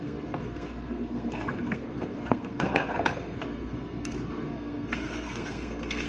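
Hands working on a desk: a few sharp clicks and taps about two and a half seconds in, then a plastic bag rustling, over a steady low hum.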